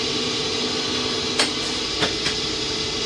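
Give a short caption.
Electric train running steadily.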